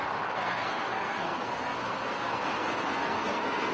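Steady noise of passing motorway traffic, an even wash of engine and tyre sound with no single vehicle standing out.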